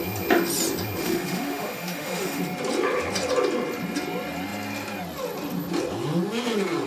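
Stepper motors of a 3D-printed robot arm whining as the arm moves. The pitch rises and falls in overlapping arcs as each motor speeds up and slows down. There is a click about half a second in.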